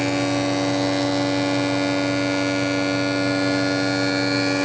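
Jointer and dust collector running with a steady hum, the jointer's cutterhead planing a glued-up walnut and maple blank fed across it with push blocks, giving a steady high hiss over the hum.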